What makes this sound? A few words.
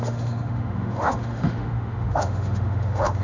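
dog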